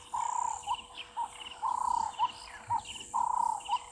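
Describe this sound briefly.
Wild birds calling.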